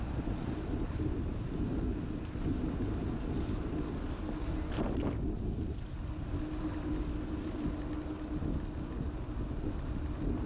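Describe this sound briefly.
Wind buffeting and road rumble on a bicycle-mounted action camera's microphone during a fixed-gear bike ride.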